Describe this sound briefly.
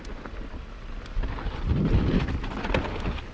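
Mountain bike ridden fast down a dirt trail: wind buffeting the chest-mounted action camera's microphone, with a heavy rumble, tyre and trail noise, and frequent sharp clicks and knocks from the bike over bumps and roots.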